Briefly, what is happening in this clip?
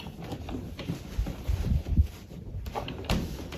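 Fabric being smoothed by hand and pressed with a household iron: faint rubbing and rustling, with a few soft low knocks as the iron is moved and set down.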